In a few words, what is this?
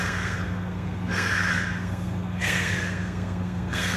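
breathing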